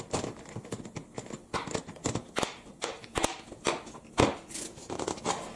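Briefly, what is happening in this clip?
A three-jaw scroll chuck from a Harrison lathe being wound open with its chuck key, steel jaws working out of the scroll with irregular metallic clicks and scrapes. The hardened steel jaws and the T-handle key are set down on a steel bench.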